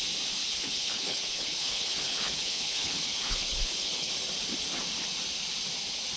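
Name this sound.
insects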